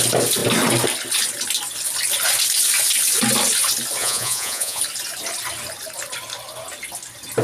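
Water poured from a plastic dipper over a person's head, splashing down over her body. The splashing is loudest in the first half and dies away toward the end.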